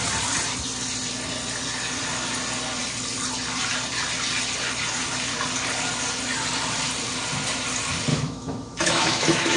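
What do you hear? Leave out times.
Kitchen tap running steadily into a bowl, rinsing fish fillets.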